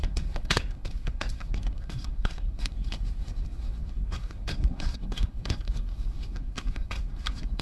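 A tarot deck being shuffled and handled by hand: a run of irregular light card flicks and riffles, over a steady low hum.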